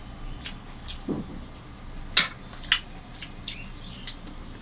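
Eating by hand: soft chewing and lip-smacking clicks as rice and fish curry are eaten with the fingers, scattered irregularly, with one sharper click about two and a half seconds in.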